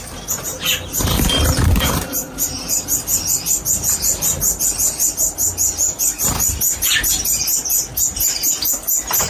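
A small caged finch calls in a quick, even run of short high chirps, about four or five a second. About one and a half seconds in there is a louder rustle with a dull thump.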